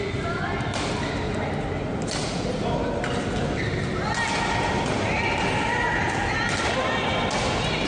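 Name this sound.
badminton racket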